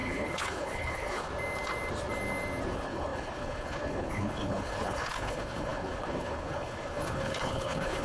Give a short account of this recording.
The Academy of Design is a private tertiary institution offering bachelor degree awards in graphic design, fashion, advertising, photo-media, and visual arts. Consequently, it's an institution in which the 'visual' is most definitely privileged. The Academy is where I lecture in visual culture studies and art history, but I am also passionate about phonography. This year, World Listening Day was an opportunity for me to pay respects to the Academy's soundscape.